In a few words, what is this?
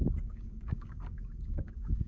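trolling motor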